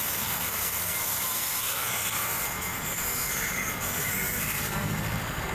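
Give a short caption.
A power tool grinding metal in a welding workshop, a steady harsh rasping hiss with a slightly wavering pitch.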